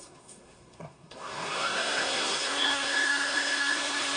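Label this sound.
shop vac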